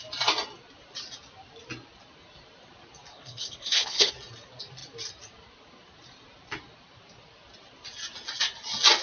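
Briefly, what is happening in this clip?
Foil wrappers of baseball card packs crinkling and cards being handled, in four short rustling bursts with quiet handling between.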